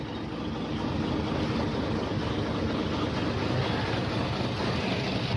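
A truck engine running steadily, a low hum under a constant wash of noise.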